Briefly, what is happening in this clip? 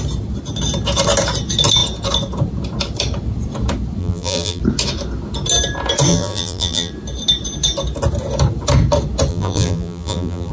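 Screwdriver tip pressing and levering a metal heatsink retaining clip on a Power Mac G4 Quicksilver, making irregular small metallic clicks and taps.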